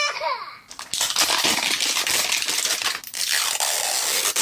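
Clear tape and plastic wrap being peeled off a plastic Mini Brands capsule ball: a crinkling, tearing rustle that starts about half a second in.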